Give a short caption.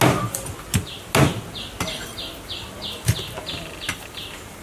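Cleaver chopping raw pork ribs on a wooden chopping block.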